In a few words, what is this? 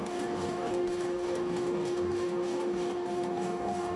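machine hum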